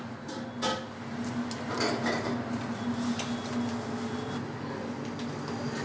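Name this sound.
egg cracking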